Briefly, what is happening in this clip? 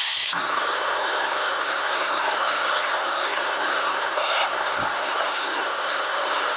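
Insects chirping in a steady, high, pulsing chorus over a soft outdoor hiss.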